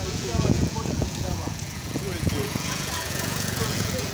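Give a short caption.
Several people talking over street noise, their words not clear, with the motorcycle taxis' engines running.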